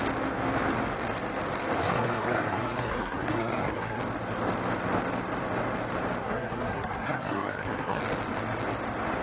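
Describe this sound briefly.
BMW E30 318is race car's 1.8-litre four-cylinder engine running at fairly steady revs, heard from inside the stripped cabin, with road and wind noise underneath.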